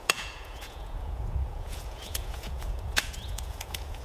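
Hatchet striking a dead branch on a pine trunk: two sharp woody cracks about three seconds apart, with lighter snaps of twigs between and a low rumble underneath.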